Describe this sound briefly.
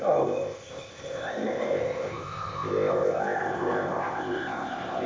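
Indistinct voices, speech-like and continuous, that are not the close commentary.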